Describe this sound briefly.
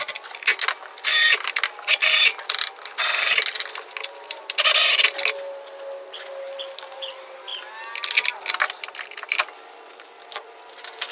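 Sped-up time-lapse workshop sound: rapid, irregular runs of tool clicks, whirs and clatter.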